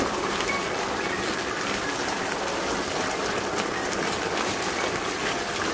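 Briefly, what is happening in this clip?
Sauce-coated mushrooms sizzling and bubbling in a hot wok as they are stirred with a silicone spatula, the starch-thickened sauce simmering. There are a few light knocks of the spatula against the pan.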